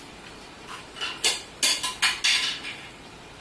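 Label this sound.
toy dart blaster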